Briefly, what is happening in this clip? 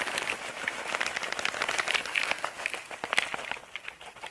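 Dry compost and wood-chip mix pouring out of a plastic refill bag into a plastic bucket, with the bag crinkling.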